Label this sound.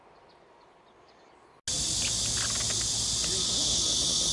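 insects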